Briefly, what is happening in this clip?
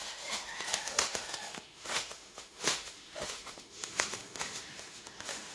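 Bubble wrap crinkling and snapping as it is pulled off a cardboard box and cut with scissors, in many quick small clicks.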